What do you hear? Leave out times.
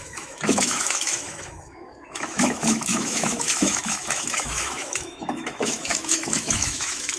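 Water poured from a plastic jug into the soil of potted plants, splashing and trickling, in several pours with short breaks between them.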